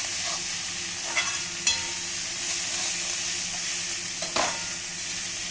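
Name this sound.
stir-frying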